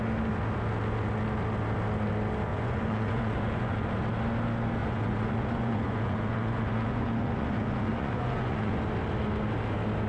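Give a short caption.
B Stock Hydroplane's two-stroke racing outboard running steadily at speed, heard from on board, with a rushing haze of wind and water.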